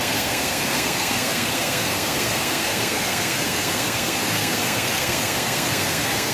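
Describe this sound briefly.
Steady, even rush of water from a waterfall or stream heard through the forest, with a faint high steady whine above it.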